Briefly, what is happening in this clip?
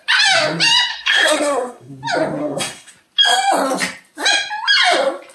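Shiba Inu puppy screaming.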